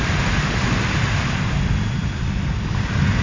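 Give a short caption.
Small sea waves washing onto a sandy beach, with wind buffeting the microphone in a steady low rumble.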